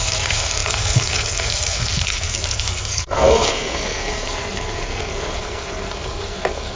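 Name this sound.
frying food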